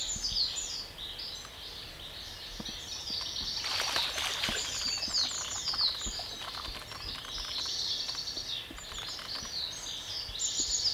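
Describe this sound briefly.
Songbirds chirping and singing throughout.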